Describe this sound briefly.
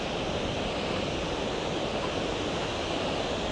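Steady rushing roar of a waterfall cascading over granite, with wind on the microphone.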